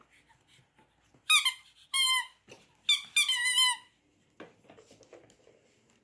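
Squeaky dog toy squeaking: four loud, high squeaks in quick succession, the last one longer and wavering, with a couple of light knocks on the floor.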